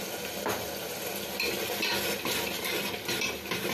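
Steel spoon stirring and scraping a thick masala in an aluminium pressure cooker, with scattered clicks of the spoon against the pot over a steady sizzle of the masala frying in oil.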